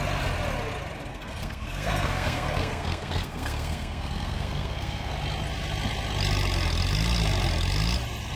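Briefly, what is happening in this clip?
Kubota tractor's diesel engine working under load, revving up and down as it pulls a tree stump out with a chain. A few sharp knocks and clanks sound over the engine.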